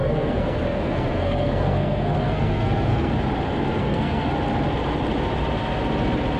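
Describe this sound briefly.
Kubota M6060 tractor's diesel engine running steadily under load while pushing snow with a front blade.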